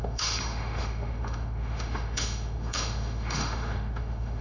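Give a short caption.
Light, irregular metal clicks and taps as a small stamped-steel open-end wrench is fitted to and turned on a nut on a lamp's threaded pipe inside its metal fitting, tightening it a little. A faint low hum runs underneath.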